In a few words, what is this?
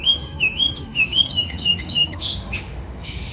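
bird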